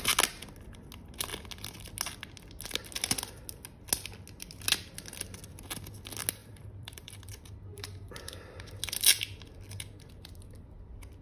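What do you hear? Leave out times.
Clear adhesive tape pulled off the roll in ripping strips and wound tightly around a stack of lead electrode plates and paper separators.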